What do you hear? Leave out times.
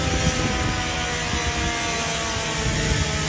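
Street noise at a fire scene.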